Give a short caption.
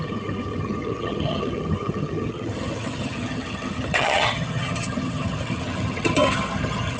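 Metal utensils clanking against a large aluminium kadai.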